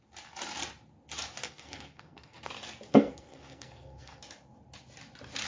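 Plastic packaging wrap crinkling in several short bursts, with one sharp click about two and a half seconds in as the rice cooker's lid is snapped shut.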